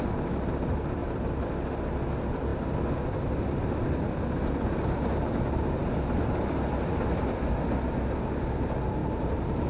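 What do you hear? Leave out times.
Drift kart running at speed, heard from a camera mounted on the kart: a steady, unbroken noise with a faint whine over it.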